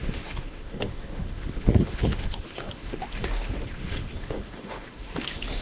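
Small waves lapping and slapping irregularly against a kayak's hull, with wind buffeting the microphone.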